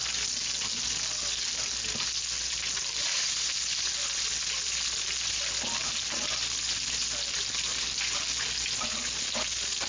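Bacon sizzling as it fries in oil in a pan: a steady, dense high hiss, with a few short clicks now and then.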